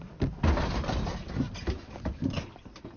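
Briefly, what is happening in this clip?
An irregular string of thumps and knocks with rustling, from a person crawling across a pop-up camper's bed and clambering over its counter and cabinet.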